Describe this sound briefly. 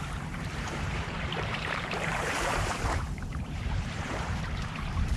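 Wind rumbling on the microphone over water washing at the river's edge.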